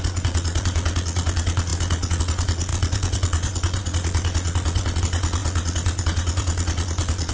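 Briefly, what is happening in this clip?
John Deere 40 tractor's two-cylinder engine idling steadily with a fast, even pulse.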